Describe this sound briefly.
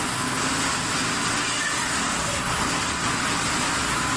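Circular table saw running steadily as wooden poles and boards are fed through the blade to cut firewood.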